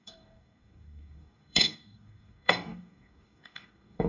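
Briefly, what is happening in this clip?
Glassware clinking.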